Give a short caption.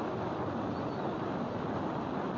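Safari jeep driving along a dirt track: steady engine and tyre noise.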